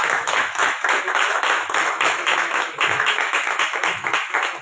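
Audience applauding: steady, dense hand clapping that carries on throughout.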